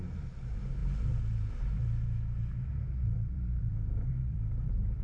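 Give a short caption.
Yamaha WaveRunner engine running underway with the hull rushing over the water.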